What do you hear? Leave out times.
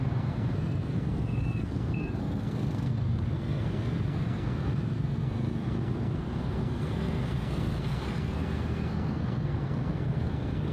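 Dense street traffic of many motor scooters and motorbikes running past, a steady engine hum with a few short horn toots.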